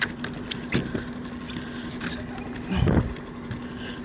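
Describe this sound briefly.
Handling a freshly caught halibut and a plastic fish-measuring board on a sit-on-top kayak: irregular knocks, bumps and light clinks of gear on the hull.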